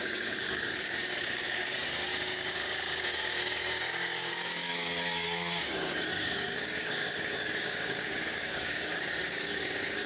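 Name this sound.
dirt bike engine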